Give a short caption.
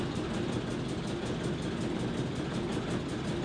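ALCO S4 and S7 switcher locomotives idling together, their six-cylinder turbocharged 539 diesels running at a steady low idle.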